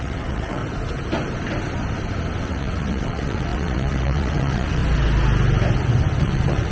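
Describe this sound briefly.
Street noise with a motor vehicle going by close at hand.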